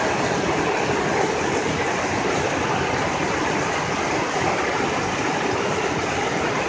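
Rain pouring down steadily on tiled roofs and the wet street, an even, constant hiss.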